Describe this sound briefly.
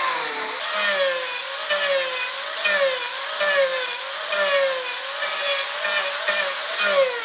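Angle grinder with a carbide-tooth wood carving disc hollowing out a block of mango wood.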